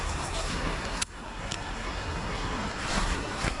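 Steady rush of shallow river water with a low rumble, broken by a sharp click about a second in and a louder splashy stretch near the end as a hooked small trout is played to the bank.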